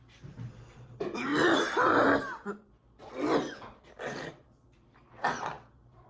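A man coughing in a series of fits with throat clearing after a deep hit from a disposable vape: a long coughing bout about two seconds in, then shorter single coughs that thin out toward the end.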